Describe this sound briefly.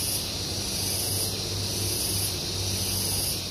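Forest insects buzzing in a steady high chorus.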